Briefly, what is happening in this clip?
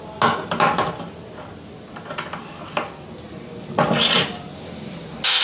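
Quick metallic taps of a chipping hammer knocking slag off a fresh weld.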